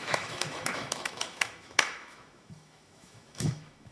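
Scattered light clapping and sharp taps, thinning out over the first two seconds and ending with one louder clap or knock. A brief voice sound comes near the end.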